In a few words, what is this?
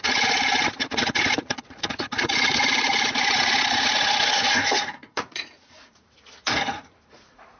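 hacksaw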